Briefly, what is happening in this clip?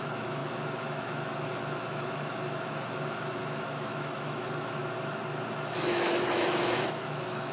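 Buffing machine running steadily with its felt buffing wheels spinning.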